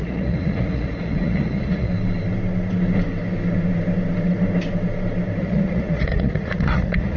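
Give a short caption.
Train running along the line, heard from inside the carriage.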